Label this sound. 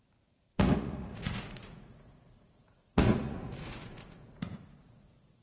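fireworks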